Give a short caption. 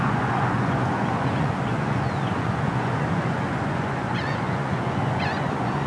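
Birds calling: a few short, harsh, honking calls.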